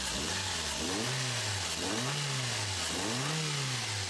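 Daihatsu Luxio engine revved about once a second, its pitch rising and falling smoothly three or four times. It runs clean, without the stutter and misfire it had while its injector connector was loose.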